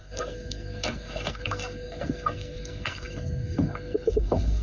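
Scattered light drips and small clicks of water, over a faint steady hum.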